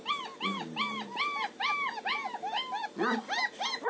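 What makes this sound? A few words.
puppy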